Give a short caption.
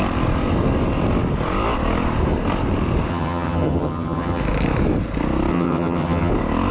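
2024 Honda CRF450R Works Edition's 450 cc single-cylinder four-stroke engine revving under throttle on a motocross track, rising and falling in pitch as the rider works the throttle through turns and jumps.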